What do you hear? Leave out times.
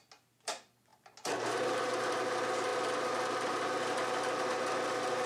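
A few light clicks.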